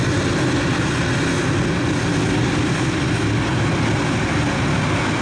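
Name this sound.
jet engine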